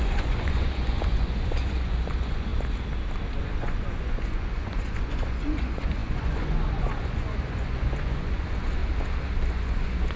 Zhongzheng East Rd., Tamsui District - walking in the street
walking along the trail next to the MRT track, Binaural recordings, Sony PCM D50 + Soundman OKM II